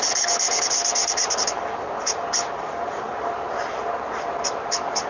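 Felt-tip alcohol marker (Stampin' Blends, Light Smoky Slate) scratching across stamped cardstock as it shades in an outline. Quick, rapid strokes for the first second and a half, then a few scattered light dabs.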